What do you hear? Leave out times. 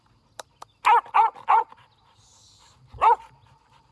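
Dog barking.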